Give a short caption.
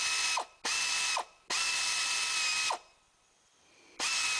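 Air ratchet running in five bursts, the first very short, as it backs out the 15 mm bolts holding the upper engine-mount bracket. Each burst is a steady high whine that drops in pitch as it cuts off.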